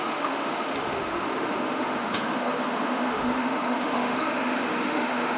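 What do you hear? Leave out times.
Kettle heating water near the boil: a steady hiss and rumble.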